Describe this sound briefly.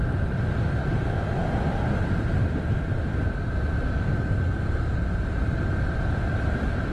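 Motorcycle travelling at steady speed on the open road: the engine runs evenly under heavy wind rush on the microphone, with a thin, steady high whine on top.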